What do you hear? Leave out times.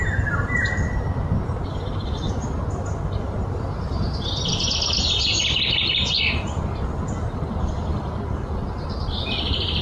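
Outdoor wildlife calls.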